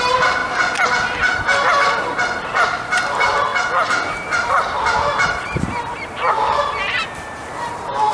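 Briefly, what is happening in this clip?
A flock of geese honking continuously, many calls overlapping.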